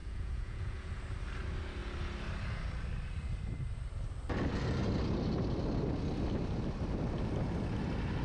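Riding in an open vehicle: wind rumbling on the microphone over a motor's steady drone. The noise jumps abruptly louder about four and a half seconds in.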